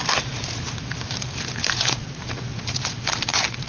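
Upper Deck plastic shrink-wrap being torn and peeled off a sealed hockey card box, crinkling in irregular short bursts.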